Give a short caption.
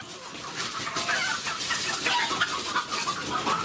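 A flock of chickens clucking together in a dense, continuous din.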